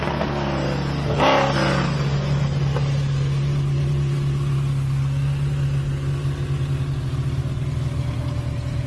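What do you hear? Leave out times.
Mercedes-Benz C63 AMG's 6.2-litre V8 running.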